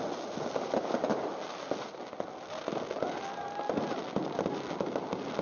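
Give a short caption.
Fireworks going off in quick succession: many sharp cracks and pops, irregularly spaced, over a constant crackling hiss.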